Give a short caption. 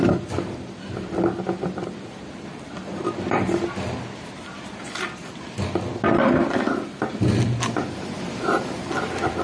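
Irregular clicks, clinks and knocks of wire and small metal parts being handled while wires are spliced onto the heating resistors of a homemade soldering iron.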